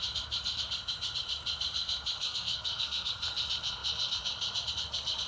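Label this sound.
steam locomotive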